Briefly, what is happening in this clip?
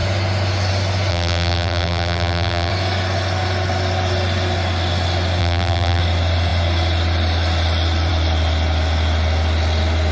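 Heavy diesel truck engine running at low revs, a steady low drone that grows slowly louder as the truck nears.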